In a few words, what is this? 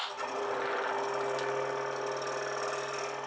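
scroll saw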